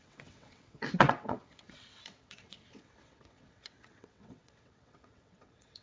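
Small handling sounds at a table: a drink bottle and mug being handled, with scattered faint clicks and rustles. One short, louder noise comes about half a second in.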